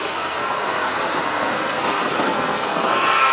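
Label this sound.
engine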